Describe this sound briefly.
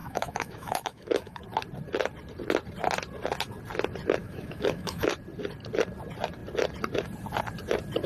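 Biting and chewing broken pieces of fired clay pot close to the microphone.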